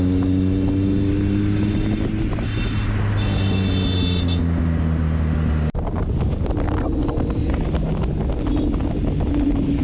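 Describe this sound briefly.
Kawasaki Z800's inline-four engine running under way, its pitch climbing and falling several times as the bike accelerates and eases off, with wind rushing over the microphone.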